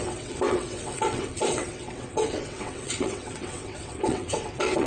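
A wooden spatula scrapes and knocks against an aluminium pressure cooker as crushed onions are stirred and sautéed, about two strokes a second. Each stroke gives a short metallic ring.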